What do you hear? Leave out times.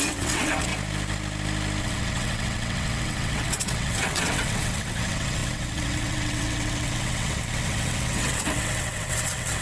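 2005 John Deere 110 tractor loader backhoe's diesel engine running steadily while the front loader is worked up and down. A higher tone comes and goes several times over the engine, and there are a few sharp clunks.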